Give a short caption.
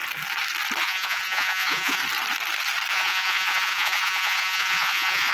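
Water-soaked potato cubes sizzling and crackling in hot oil with green chillies in a kadhai as they are dropped in. The sizzle grows steadily louder.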